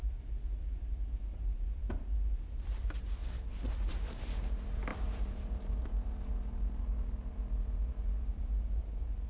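A steady low rumbling drone, typical of a film's tense underscore, with a few faint clicks. A faint held tone joins it about halfway through.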